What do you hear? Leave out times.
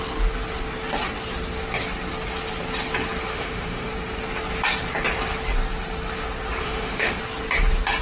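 Wooden spatula stirring chicken, liver and vegetables in a pot, over a faint sizzle of frying, with scattered sharp knocks against the pot.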